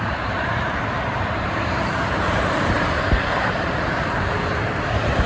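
Steady traffic noise from a busy multi-lane expressway: the tyres and engines of cars and trucks passing by. A short low thump stands out about three and a half seconds in.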